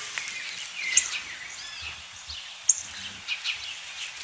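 Birds chirping faintly: short high calls and small rising and falling whistles scattered throughout, over a quiet outdoor hiss.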